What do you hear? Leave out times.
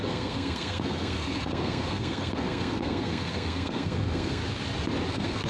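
Fireworks going off: a continuous run of crackling and popping reports.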